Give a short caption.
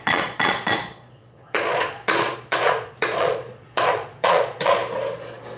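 A spoon knocking against a pot and bowl as mashed potatoes are scooped and shaken out.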